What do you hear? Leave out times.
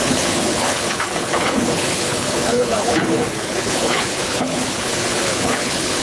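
Battered cauliflower pieces deep-frying in a large kadai of hot oil: a loud, steady sizzle and hiss.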